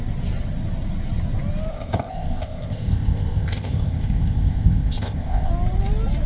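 Steady low rumble inside a car's cabin, with a faint voice rising and falling twice and a brief noise near the end.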